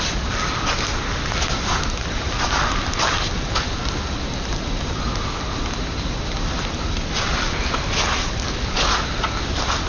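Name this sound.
footsteps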